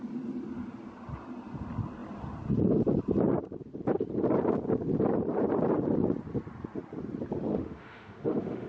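Wind buffeting the microphone in uneven gusts, strongest from about two and a half to six seconds in and briefly again near the end.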